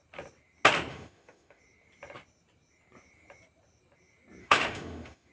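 Heavy chopping knife striking meat on a chopping block: two hard chops about four seconds apart, with a few lighter knocks between them.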